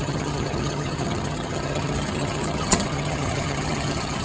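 Farm machine's diesel engine running steadily at idle while it powers a hydraulic post driver, with a single sharp knock about three seconds in.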